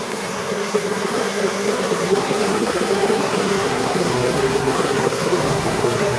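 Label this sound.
honeybees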